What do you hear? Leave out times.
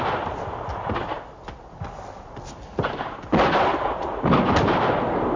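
Scattered gunfire, a ragged string of shots at uneven intervals, each with a long rolling echo.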